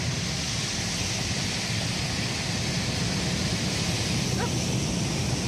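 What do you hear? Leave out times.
A car driving through floodwater, heard from inside the cabin: a steady rush of tyres ploughing through water, with spray thrown against the body and windows.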